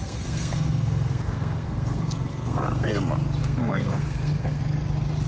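Kubota ZT140 single-cylinder diesel engine running at a steady idle, a low, even chugging that grows a little louder just under a second in.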